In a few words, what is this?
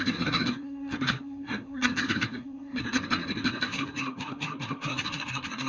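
metal file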